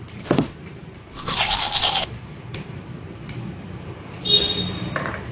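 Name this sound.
toothbrush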